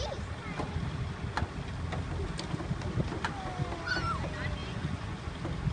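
Low, steady rumble of a recovery truck's engine driving its crane as it lifts a heavy truck, with a few sharp clicks and birds chirping now and then. A faint drawn-out falling squeal runs for about a second past the middle.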